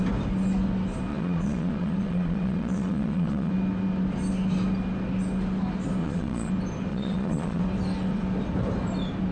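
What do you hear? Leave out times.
Electric commuter train running at speed, heard from inside the carriage: a steady rumble of wheels on rail with a steady low hum from the drive and scattered clicks over the track.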